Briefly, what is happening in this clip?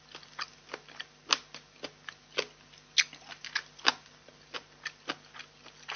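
A person chewing crunchy food close to the microphone.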